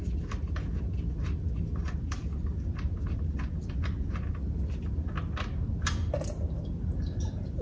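Scattered light metallic clicks and taps of a hand tool working a transmission drain plug, over a faint low hum. Near the end comes a loud, drawn-out strained groan that falls in pitch.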